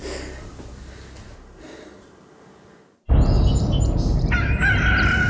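Rooster crowing one long call near the end, over outdoor morning ambience with small birds chirping. The ambience cuts in suddenly about three seconds in, after a quiet stretch that fades almost to silence.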